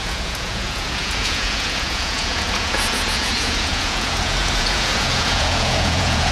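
Steady rain falling on wet pavement and plants, an even hiss that grows louder in the second half. A low hum runs underneath from about halfway through.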